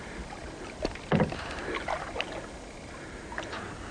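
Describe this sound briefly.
Kayak being paddled: soft swishes and splashes of the paddle in the water, with a scattering of sharp knocks and clicks.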